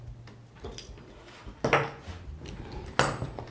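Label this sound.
pastry wheel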